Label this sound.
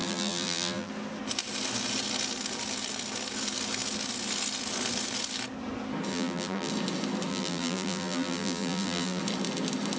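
welder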